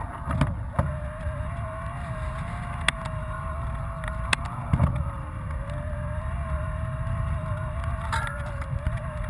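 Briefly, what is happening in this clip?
Mountain bike riding a loose gravel and dirt trail, heard from the bike's own camera: a steady rush of wind on the microphone and tyre noise.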